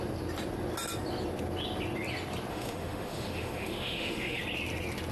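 A single light clink of tableware about half a second in, with faint bird chirping in the background.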